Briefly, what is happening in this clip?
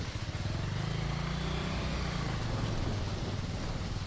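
Motorcycle engine running at low speed, with wind noise on the microphone.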